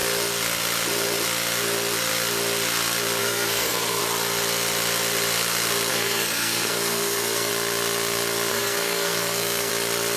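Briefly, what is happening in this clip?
Makita 40V XGT JV001G barrel-grip cordless jigsaw sawing through a thick timber block.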